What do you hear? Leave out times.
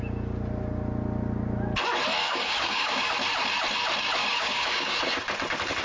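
Kubota EA300 single-cylinder water-cooled diesel started on its electric starter.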